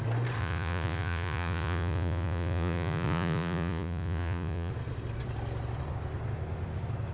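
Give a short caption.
Snowmobile's two-stroke engine running under way, its pitch climbing and dropping back several times as the throttle is blipped.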